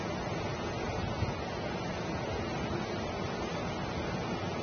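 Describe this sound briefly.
Steady rushing of floodwater.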